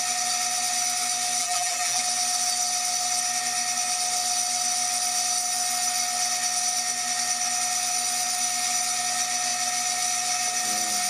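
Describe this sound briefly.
CNC milling machine spindle running steadily with a high-pitched whine as a sharp reground cutter engraves the glass of a beer bottle.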